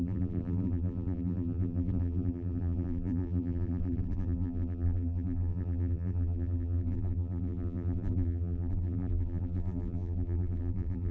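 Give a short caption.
Airbus A320neo jet engines and airflow heard from inside the cabin: a loud, steady rumble with a constant whine at a few pitches held level.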